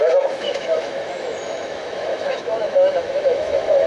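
Indistinct voices talking, with a lull of a second or so in the middle before the talk picks up again.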